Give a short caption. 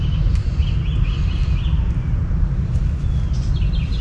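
Small birds chirping and calling in several bursts of quick repeated notes, over a steady low background rumble.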